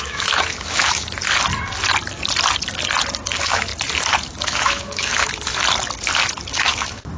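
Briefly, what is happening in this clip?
Raw liver pieces in a wet marinade being mixed in a bowl.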